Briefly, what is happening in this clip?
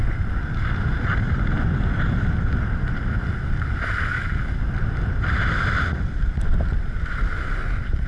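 Wind rushing over an action camera's microphone while skiing downhill, with the skis hissing and scraping on the snow and swelling at the turns.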